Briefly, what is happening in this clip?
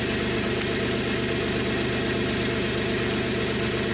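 Steady drone of a boat's diesel engine idling, with a few sharp clicks.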